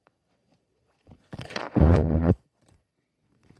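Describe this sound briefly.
Silicone pop-it fidget toy being pressed, a handful of separate soft pops.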